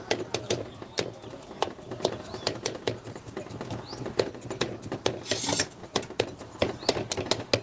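Knife tip repeatedly stabbing raw pork slices on a ceramic plate, an irregular run of sharp taps of the blade against the plate, about three or four a second. The pork is being pricked full of holes so the marinade soaks in.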